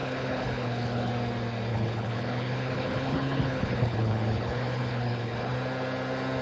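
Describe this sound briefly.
Stihl MS880 two-stroke chainsaw running at high revs under load, ripping a yew log along a Logosol F2 chainsaw mill. The engine pitch holds steady with slight wavering as the cut goes on.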